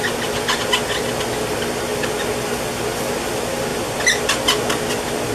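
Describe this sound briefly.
Stampin' Blends alcohol marker tip dabbing and stroking on a clear plastic window sheet as it colours: faint quick taps in irregular clusters, over a low steady hum.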